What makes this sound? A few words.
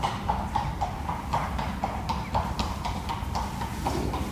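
horse hooves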